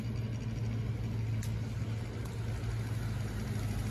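Lifted pickup truck's engine running as the truck drives slowly past, a steady low drone that grows a little louder near the end.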